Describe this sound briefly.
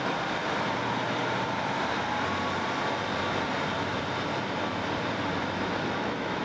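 Class 150 Sprinter diesel multiple unit moving through the station, a steady diesel engine and transmission drone with faint whines that slowly shift in pitch.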